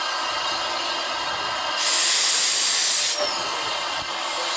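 Steam hissing from an LSWR M7 class 0-4-4 tank locomotive standing at the platform, with a loud blast of steam from the cylinder drain cocks about two seconds in that lasts over a second and cuts off suddenly.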